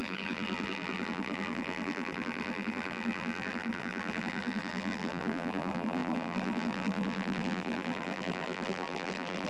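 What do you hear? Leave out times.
Steam train passing: a steam locomotive and its coaches rolling by with a fast, even rhythm of the engine working and wheels on the rails.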